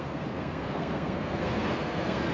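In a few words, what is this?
rushing noise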